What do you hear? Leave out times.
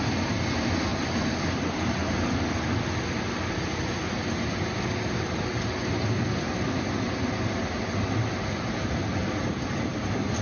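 Steady drone of a car's engine and tyre and road noise, heard from inside the cabin while driving.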